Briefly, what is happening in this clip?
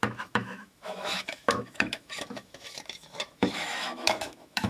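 Plastic parts of a film-developing tank and its spiral reels being handled: irregular plastic rubbing and scraping broken by sharp clicks and knocks.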